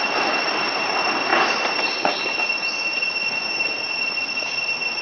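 Steady high-pitched drone of insects in the trees, a constant whine, with a few short rising chirps on top.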